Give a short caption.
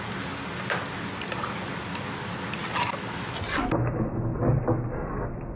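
A metal spoon clinking and scraping against steel cookware as yogurt is worked and scraped into the mutton masala.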